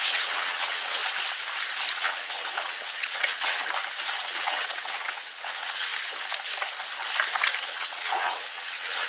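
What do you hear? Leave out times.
Mountain bike tyres rolling fast over a trail carpeted in dry fallen leaves.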